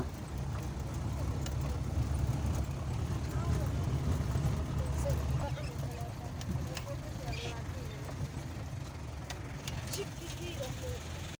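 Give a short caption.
Jeep engine and tyres on a rough dirt track, heard from inside the cab as a steady low rumble, with faint voices in the background.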